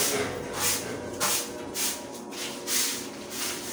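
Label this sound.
rubbing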